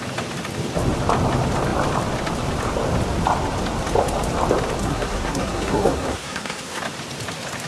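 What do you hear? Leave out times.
Thunderstorm: steady heavy rain with drops ticking close by, and thunder rolling.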